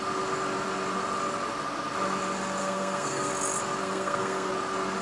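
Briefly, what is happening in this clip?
Vertical knee mill running as an end mill cuts a step into a metal clamp part held in a fixture. It makes a steady machining hum with several pitched tones that swell and fade as the cutter works along the cut.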